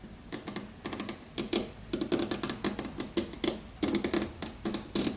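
NeoCube neodymium magnet balls snapping onto one another as a strand of them is wound onto a stacked ring: rapid, irregular clicks, starting about half a second in.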